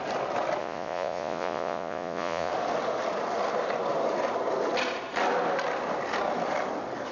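Skateboard wheels rolling on smooth concrete in a steady rumble, with a few short clacks of the board. The sound breaks off abruptly twice and starts again.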